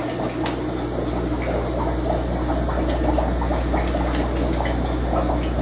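Aquarium air stones bubbling, a steady crackle of small pops and ticks, over a steady low hum.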